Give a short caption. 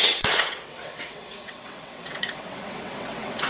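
Hammer blows on a steel punch driving at a seized, rust-welded bolt in a Kawasaki KX250's rear shock linkage.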